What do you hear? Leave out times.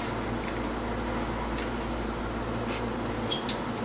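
Basset hound licking and smacking its lips, a few short wet clicks and squishes scattered over a steady low background hum.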